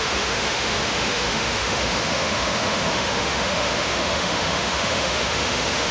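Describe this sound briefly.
Steady rush of running and falling water from the canyon stream and Ilıca Waterfall.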